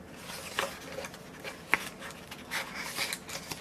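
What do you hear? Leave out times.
Cardboard box being handled and opened by hand: flaps rustling and scraping.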